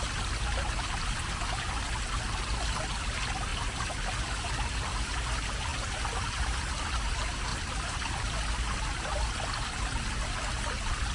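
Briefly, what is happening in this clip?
Fountain jet splashing steadily as water spouts up in a low dome and falls back onto a shallow grated basin, with a steady low rumble underneath.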